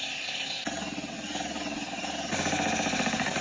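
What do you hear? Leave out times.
Belt sharpener running with an axe's steel edge pressed against its abrasive belt, a steady grinding hiss.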